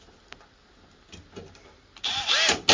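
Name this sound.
screwdriver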